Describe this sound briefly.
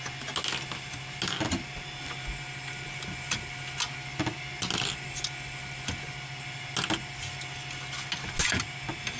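Irregular sharp clicks and knocks as the 3D printer's perforated build plate and the plastic print on it are handled and lifted out, over a steady low hum.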